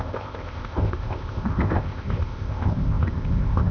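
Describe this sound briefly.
Motor of a Vibe Yellowfin 100 kayak running with a steady hum, over water rushing along the hull.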